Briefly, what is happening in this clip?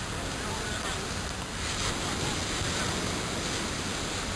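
Steady wind noise on the microphone over ocean surf.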